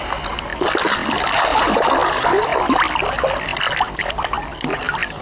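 Hands splashing and sloshing in shallow river water as a small pike is lowered back in and released. A flurry of splashes starts about half a second in, then smaller splashes and drips fade out.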